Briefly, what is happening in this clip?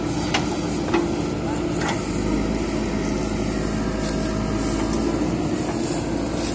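JCB 3DX backhoe loader's diesel engine running steadily while it works soil with the backhoe bucket. A few sharp knocks come over it.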